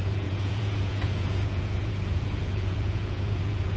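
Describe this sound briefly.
Cab noise of a Class 90 electric locomotive on the move: a steady low hum under an even rushing running noise.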